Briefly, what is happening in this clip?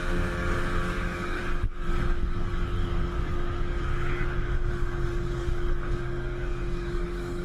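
Outboard motor of a small open speedboat running at steady speed under way, a held, even engine tone.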